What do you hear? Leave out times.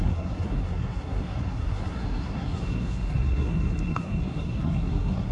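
Trail Honcho RC rock crawler's electric motor and drivetrain whining in short spurts as it crawls over the course, under a steady low rumble.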